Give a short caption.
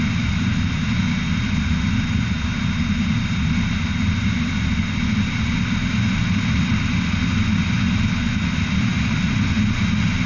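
Cessna 172XP's six-cylinder Continental IO-360 engine and propeller running steadily in flight, a constant low drone heard from outside under the wing.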